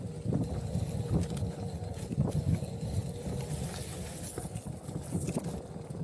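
Onewheel's hub motor whining steadily as it is ridden over rough trail, with irregular knocks and rattles from the bumps, quieter towards the end.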